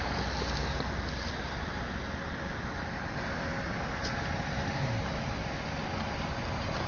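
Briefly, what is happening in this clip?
Steady motor-vehicle noise.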